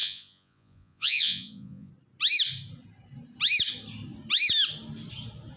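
Indian ringneck parakeet giving five loud squawks, about one a second, each call sweeping up and then down in pitch.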